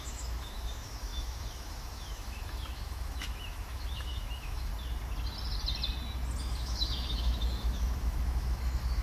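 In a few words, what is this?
birds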